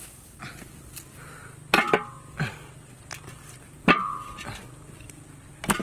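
A ceramic plate in a large metal wok clinking three times as dead piglets are set down on it, each clink a sharp knock with a brief ringing tone.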